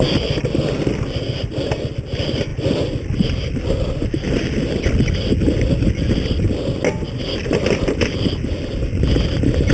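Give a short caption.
Wind buffeting a camera microphone as a steady low rumble, with scattered knocks and rattles from a mountain bike riding over rough ground.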